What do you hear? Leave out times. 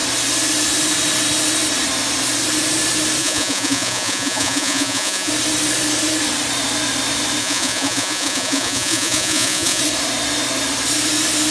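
Apollo Precision 5 five-stage HVLP turbine running with a steady hum, while the 7700 spray gun hisses as it sprays paint. The hiss swells and eases by turns.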